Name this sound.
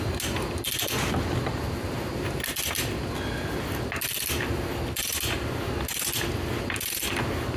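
ratchet wrench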